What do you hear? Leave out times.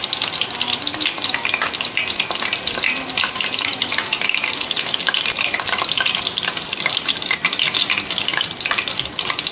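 Pulled-pork-filled wontons deep-frying in hot oil: a steady, dense crackle and sizzle.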